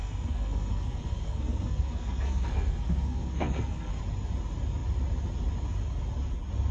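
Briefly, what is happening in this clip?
Passenger train running at speed, heard from inside the compartment: a steady low rumble of wheels and carriage with a few faint knocks.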